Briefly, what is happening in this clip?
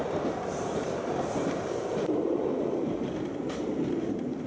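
Ichibata Electric Railway train noise heard from on board, with another train passing close alongside.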